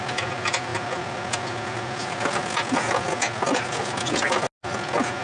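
Scattered light clicks and taps of metal parts being handled on a lawn tractor's sheet-metal body, over a steady low hum.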